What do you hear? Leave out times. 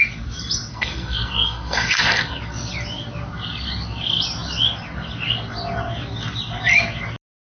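Small birds chirping and twittering repeatedly.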